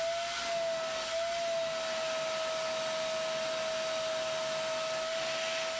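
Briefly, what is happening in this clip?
Wap GTW12 wet-and-dry vacuum's motor running with a steady whine, used as a carpet extractor to suck rinse water out of an upholstered bed base.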